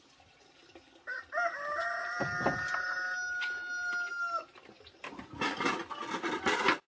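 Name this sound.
rooster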